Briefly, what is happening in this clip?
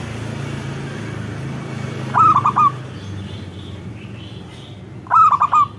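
Zebra dove (perkutut) cooing.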